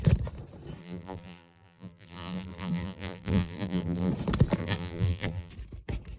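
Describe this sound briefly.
Hand-tool work on a water pump pulley: a ratchet turning out the pulley bolts, with irregular clicks, knocks and scraping of metal parts being handled as the pulley comes off.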